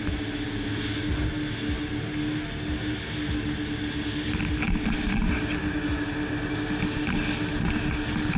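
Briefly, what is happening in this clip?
Boat engine running steadily at cruising speed, with wind and water rushing past and occasional sharp thumps, likely the hull slapping the waves.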